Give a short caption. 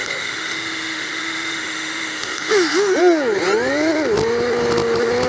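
Honda Magna's V4 motorcycle engine running at low, steady revs.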